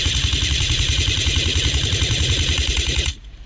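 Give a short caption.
Airsoft rifle firing a long full-auto burst.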